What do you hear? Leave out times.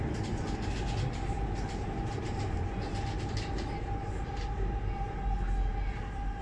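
Guangzhou Metro Line 6 linear-motor train heard from inside the car, running through the tunnel with a heavy, steady rumble.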